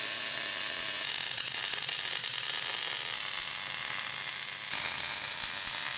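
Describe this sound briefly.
MIG welder arc crackling and sizzling steadily while welding the mini bike's steel frame, its texture shifting a few times between stretches of welding.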